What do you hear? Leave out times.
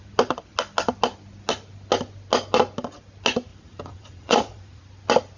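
Homemade drum struck with small sticks, playing a simple beat.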